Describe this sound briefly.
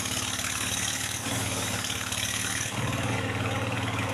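Engine-driven mobile circular sawmill ripping a mahogany log into rafters.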